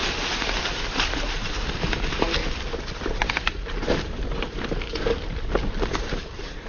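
Gravel bike on 650b × 43 Panaracer GravelKing tyres rolling over a rough gravel and dirt track: a steady crunching rush of tyres on loose ground, with many sharp clicks and snaps of stones and twigs under the wheels and the bike rattling.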